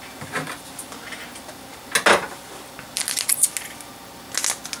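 Hands handling small packaging: a single tap about two seconds in, a quick run of small clicks and crinkles a second later, and one more click near the end.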